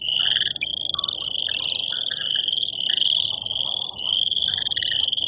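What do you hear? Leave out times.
A chorus of frogs trilling: high, pulsing trills overlapping almost without a break, with shorter, lower calls scattered among them.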